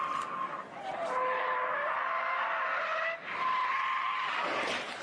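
Car tyres squealing in a long, steady skid as the car slides sideways on asphalt at speed, then a burst of sharp knocks and clatter near the end.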